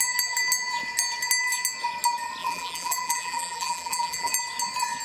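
Many sheep bells clinking and ringing irregularly, overlapping into a steady ring, as grazing sheep move their heads.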